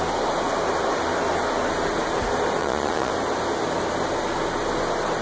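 Steady, even rushing noise with a faint low hum underneath; nothing starts or stops.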